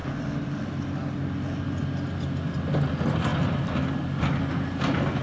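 Cat 330D L hydraulic excavator's diesel engine running steadily under work while it digs and lifts a bucket of dirt. From about two and a half seconds in come a series of clanks and knocks from the bucket and its linkage, the loudest near the end.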